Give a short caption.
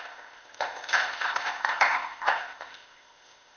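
Cardboard box being opened and its clear plastic tray handled: crinkling and scraping.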